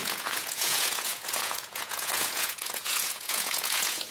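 Clear plastic bags of diamond painting drills crinkling and rustling as they are handled, in irregular crackles.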